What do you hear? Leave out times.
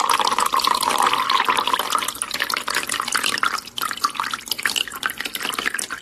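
Water dripping from a kitchen tap into the sink in a steady run of small drips.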